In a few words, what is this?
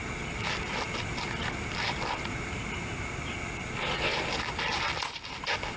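baseball bat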